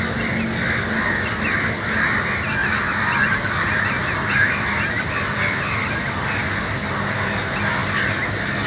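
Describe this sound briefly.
A huge flock of small birds wheeling in a murmuration, calling all at once as a dense, continuous chatter of countless overlapping calls.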